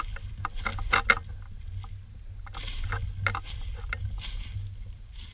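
Footsteps crunching through dry fallen leaves: irregular crackling crunches in uneven clusters, over a steady low rumble.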